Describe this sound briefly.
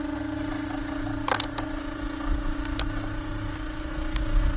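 Steady electric whine from a stationary electric RC car, holding one even pitch throughout. A few light clicks and knocks sound over it, and there is a low rumble underneath.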